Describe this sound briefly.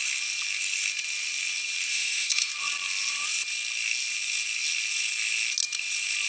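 Kitchen knife blade being sharpened on a 400-grit diamond stone.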